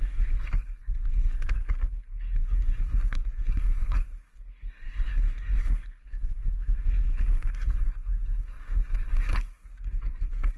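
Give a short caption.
Downhill mountain bike ridden fast down a rocky trail: heavy wind buffeting on the on-bike camera's microphone with many sharp knocks and rattles from the bike hitting rocks, and stretches of higher hiss from the tyres on loose dirt.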